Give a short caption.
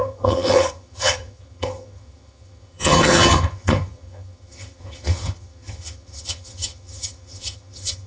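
Kitchen utensil working against a pan and plate.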